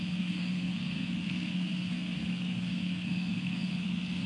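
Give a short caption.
Steady night-time insect chorus.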